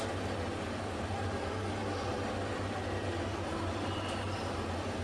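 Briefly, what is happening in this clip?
Heights glass elevator car travelling between levels, a steady low hum of the drive and the moving car.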